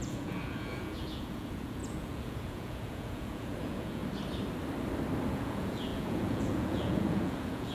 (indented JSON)
{
  "title": "Marshall Rd Pittsburgh, PA USA - Flight Path",
  "date": "2021-06-15 15:30:00",
  "description": "Binaural recording of a plane passing over (from right ear to left ear) on approach to Greater Pittsburgh International Airport... test with Sennheiser Ambeo Smart Headset",
  "latitude": "40.48",
  "longitude": "-80.02",
  "altitude": "324",
  "timezone": "America/New_York"
}